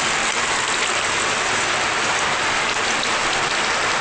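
Hot oil in a kadai sizzling steadily around freshly fried mung dal badis as they are lifted out with a slotted steel spoon, with a few faint pops and clicks. The higher part of the hiss drops away near the end.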